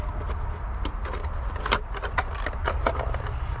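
Scattered light clicks and taps of a plastic RC car body shell being pressed onto a Traxxas Bandit VXL chassis by hand, over a steady low background rumble.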